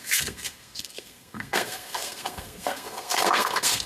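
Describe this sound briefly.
Baseball trading cards being handled on a tabletop.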